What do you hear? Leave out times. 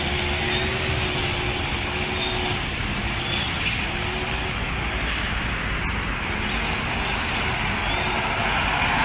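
Gasoline grass trimmer's small engine running at a steady pitch that wavers a little, mixed with the hum of passing road traffic.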